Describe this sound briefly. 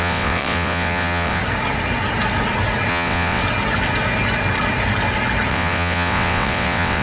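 A steady low hum runs throughout.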